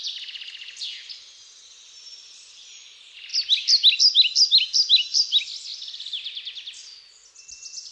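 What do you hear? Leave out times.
High-pitched chirping calls in quick runs of short notes.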